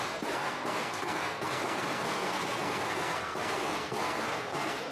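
Many large Perchten cowbells clanging together in a rhythmic din, about two to three beats a second, as the costumed runners swing them.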